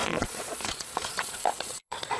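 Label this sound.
dog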